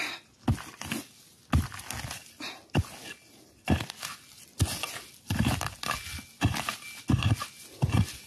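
A hand digging tool stabbing and scraping into soil to dig out a metal detector target. A few separate strikes come in the first half, then a quicker run of scrapes and chops. Short, faint high beeps from a pinpointer come a few times near the end.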